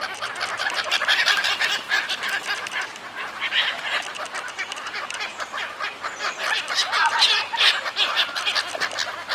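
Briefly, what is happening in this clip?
A flock of black-headed gulls calling as they squabble over food on the water.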